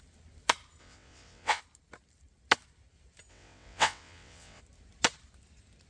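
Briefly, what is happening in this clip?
A 10-inch KRM Bamboo knife with an L6 steel blade chopping into a standing bamboo stalk.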